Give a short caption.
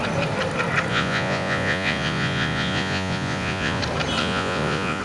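Indian Railways diesel locomotive running hard as it pulls away, its engine giving a steady rumble.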